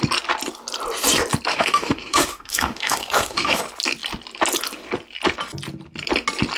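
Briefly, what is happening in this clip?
Close-miked chewing of a mouthful of spicy cheese fire noodles.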